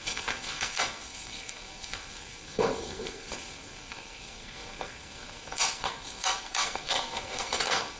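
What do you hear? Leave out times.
Scattered light plastic clicks and taps from hands handling an inkjet printer's paper tray cassette while its packing tape and insert are removed.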